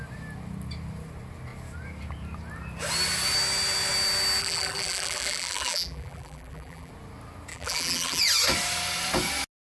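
Power drill driving a screw into the timber frame, running steadily for about three seconds from about three seconds in. A second, shorter and rougher run of the drill comes near the end.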